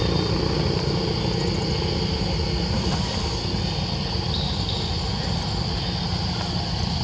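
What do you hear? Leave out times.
Steady outdoor background.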